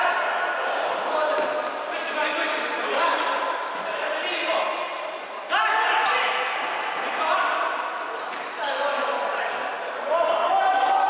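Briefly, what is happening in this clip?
Futsal players shouting calls to each other in a sports hall with an echo, over the knocks of the ball being kicked and bouncing on the wooden court.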